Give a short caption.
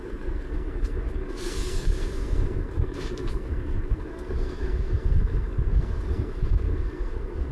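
Low, uneven rumble over a steady hum.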